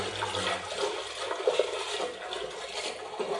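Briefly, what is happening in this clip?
Water sloshing and splashing as raw goat meat is washed by hand in a large metal pot.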